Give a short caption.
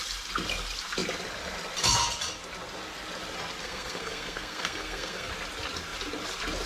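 Kitchen tap running steadily into a sink while dishes are scrubbed by hand with a sponge.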